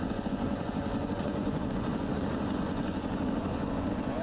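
Small motorbike-type engine running steadily while riding along, mixed with wind rumble on the microphone.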